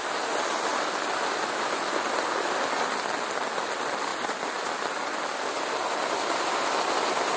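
Heavy rain falling steadily on a tent, heard from inside: an even, unbroken hiss of rain on the fabric.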